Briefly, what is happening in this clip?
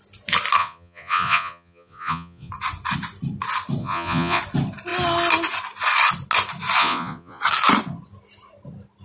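Red plastic potty lid scraped and knocked against a concrete floor, making a run of short irregular scrapes and clicks.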